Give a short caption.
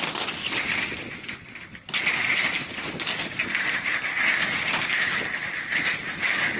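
Galvanized corrugated tin sheet being pried up with a demo fork, rattling, scraping and banging as its ring shank nails pull loose.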